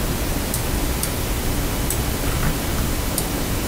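Five faint computer mouse clicks, irregularly spaced, over a low room hum.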